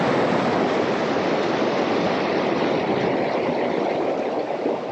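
River water rushing over a shallow riffle, a loud steady rush.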